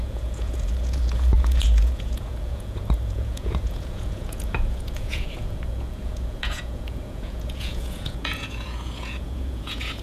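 Thick chocolate ganache being spread with a metal offset spatula: soft wet scraping and squishing, with a few sharp clicks of metal tapping.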